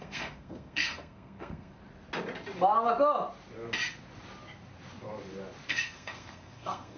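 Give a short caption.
Perforated metal skimmer scraping and knocking against a large kazan as plov is scooped out, in a string of short scrapes and clinks.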